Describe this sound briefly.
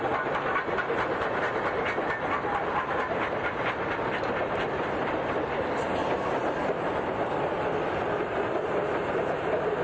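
Passenger train rolling over a timber trestle bridge: a continuous clickety-clack of steel wheels over rail joints.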